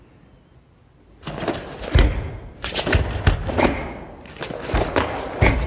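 Karate uniform snapping and bare feet stamping and sliding on a mat as a karateka strikes and steps through kata techniques. It begins about a second in with a quick series of sharp snaps, several with low thuds under them.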